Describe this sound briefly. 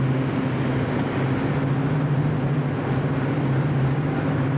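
Diesel locomotive engine running steadily with a deep, even drone.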